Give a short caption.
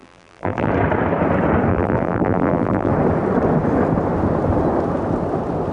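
Thunder during a snowstorm (thundersnow): near quiet with a few faint ticks.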